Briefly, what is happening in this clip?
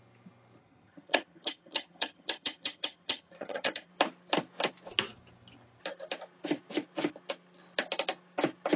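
Kitchen knife chopping vegetables on a wooden cutting board.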